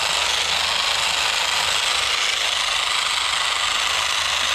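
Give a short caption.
Cordless battery-powered grass trimmer running at full speed as it cuts through weeds.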